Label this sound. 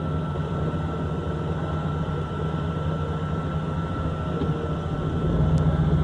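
vehicle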